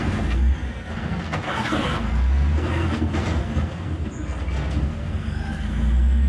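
Automated side-loader garbage truck emptying a wheeled bin: its diesel engine rumbles and swells as the hydraulic arm lifts, tips and lowers the bin, with a few sharp knocks as the bin is shaken out and set back down.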